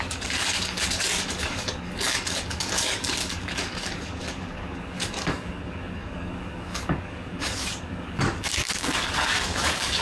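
Plastic trading-card pack wrapper torn open and crinkled by hand, with rustling as the cards are slid out. The crinkling is busy at first, sparser in the middle, and louder again about eight seconds in.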